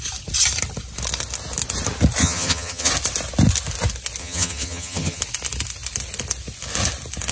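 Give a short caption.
Wood fire crackling and popping in a small titanium box stove, irregular sharp snaps, with occasional clinks of metal cookware being handled.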